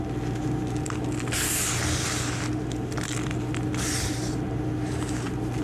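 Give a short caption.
Hands crushing and raking pale blue gym chalk powder: soft crunches and gritty swishes at irregular intervals, about a dozen strokes, over a steady low hum.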